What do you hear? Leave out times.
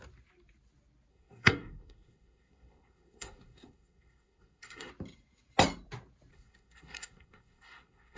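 A chef's knife chopping through green acorns and striking a wooden cutting board, making sharp knocks.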